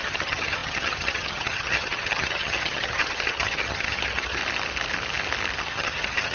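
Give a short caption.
Steady rain falling on wet asphalt and shallow puddles: an even, dense hiss of drops with no let-up. Two sharp ticks stand out.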